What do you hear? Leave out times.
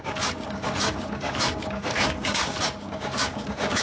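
Allan Brothers 11 hp four-stroke hot bulb oil engine running on kerosene, giving a steady, rapid clatter of regular mechanical clicks and knocks.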